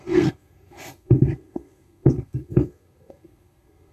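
Mouth sounds of someone tasting beer: a soft breath, then a handful of wet lip smacks and tongue clicks, the sharpest coming in a cluster a little past the middle.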